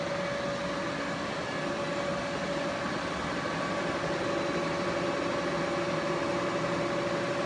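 76-inch Bullard vertical turret lathe running with its table turning: a steady mechanical hum with a constant whine through it.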